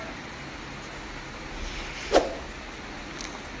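Onions, tomatoes and mint sautéing in oil in an aluminium pressure cooker: a steady low hiss of frying while a slotted metal spoon stirs, with one short, sharper scrape a little past halfway.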